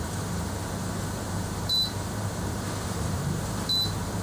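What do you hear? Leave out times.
Automatic hair curler working a section of hair.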